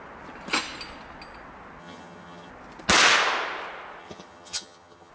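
A single shot from a stainless Ruger Single Six revolver firing standard-velocity .22 LR, about three seconds in: a sharp crack with an echo trailing off over about a second. A quieter sharp click comes just under a second in, and fainter clicks follow the shot.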